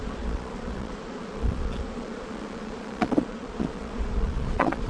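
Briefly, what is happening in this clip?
Honeybees buzzing steadily around an open hive. Scattered sharp wooden knocks and clicks.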